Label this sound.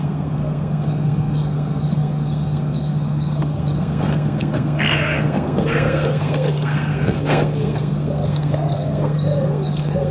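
bird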